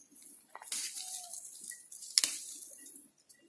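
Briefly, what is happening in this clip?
Irregular rustling and crackling of footsteps through dry, overgrown grass and weeds.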